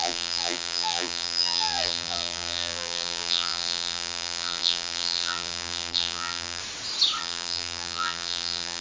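A dog whimpering: three or four short whines that drop sharply in pitch in the first two seconds, then one longer wavering whine sliding down, with birds chirping.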